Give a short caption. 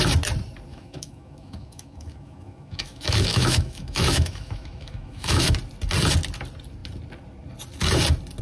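A plastic spatula scraping and pressing minced garlic flat inside a crinkling plastic bag, with small scrapes and rustles.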